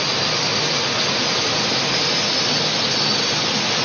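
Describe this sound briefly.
Turbine engines of a Sikorsky VH-60N Marine One helicopter running on the ground with the main rotor turning: a steady rushing noise with several high whines over it.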